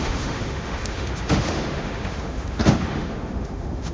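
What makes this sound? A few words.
thump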